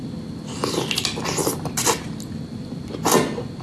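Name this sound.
eating cucumber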